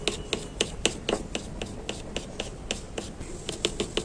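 Brown colored pencil scratching on watercolour paper in quick, short strokes, several a second, as fur lines are hatched into a drawn face. Faint.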